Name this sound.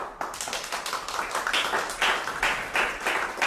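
audience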